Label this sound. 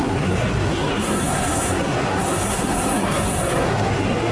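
ambient noise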